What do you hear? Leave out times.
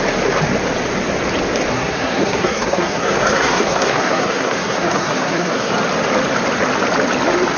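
Shallow, rocky river rushing and rippling steadily over stones and boulders.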